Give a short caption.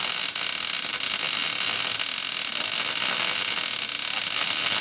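Wire-feed (MIG-style) welder laying a continuous bead on a steel axle tube, a steady crackling hiss of the arc that runs without a break.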